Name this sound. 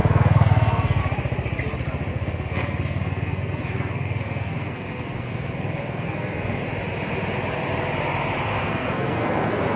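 vehicle engine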